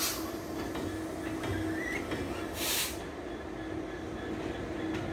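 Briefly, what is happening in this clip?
A GBRf Class 66 diesel locomotive, its two-stroke V12 engine running with a steady drone, passes light engine with no train behind it, and its wheels run on the track.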